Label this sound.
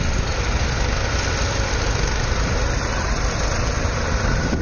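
tractor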